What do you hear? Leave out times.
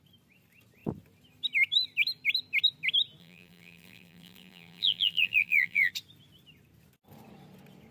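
Common iora (cipoh) singing.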